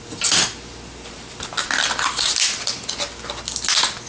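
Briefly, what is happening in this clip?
A cardboard flashlight box being handled and opened by hand.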